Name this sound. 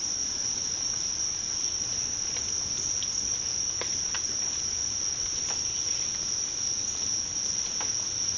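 insects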